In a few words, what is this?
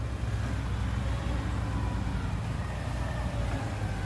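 diesel engine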